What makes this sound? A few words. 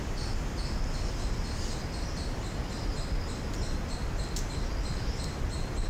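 room noise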